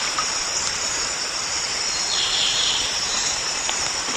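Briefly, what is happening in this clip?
Steady shrill chorus of insects.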